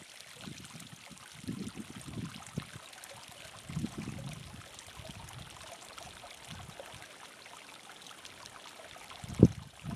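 Hot spring water trickling steadily over mineral-crusted rock, with a few irregular low rumbles and a sharp thump near the end.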